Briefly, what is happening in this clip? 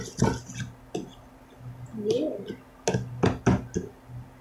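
Plastic spoon stirring sticky glue slime in a plastic tub, with scattered clicks and taps of the spoon against the tub.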